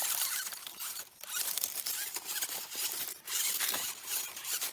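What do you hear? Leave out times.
High-pitched whine of a 1:16 scale RC rock bouncer's small electric motor and gears, starting and stopping in short bursts of throttle as the truck clambers over creek-bed rocks, with tyres scraping on stone.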